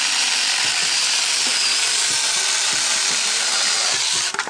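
Saker cordless brushless mini chainsaw cutting through a branch: a steady, high-pitched buzzing hiss of the chain in the wood, with a motor whine that rises as it spins up at the start. It cuts off about four and a half seconds in.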